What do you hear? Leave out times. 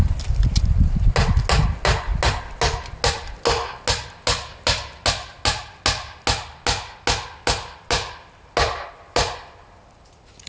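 Hammer driving nails into wood.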